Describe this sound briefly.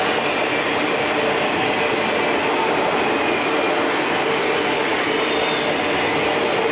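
A loaded freight train of open-top ballast hopper cars rolling past at speed, with a steady noise of steel wheels on rail.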